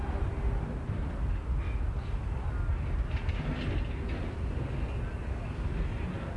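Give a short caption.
Wind rumbling heavily on the microphone over a crowd of cyclists, with faint scattered voices and calls from the riders.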